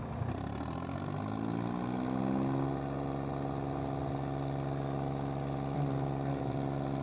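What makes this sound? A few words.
tractor engine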